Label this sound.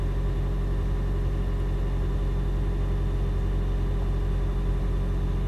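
engine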